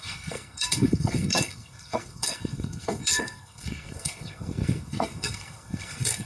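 A spoon and hands tossing raw beef laab in a ceramic bowl: wet squelching of the chopped meat and herbs, with irregular clinks of the spoon against the bowl.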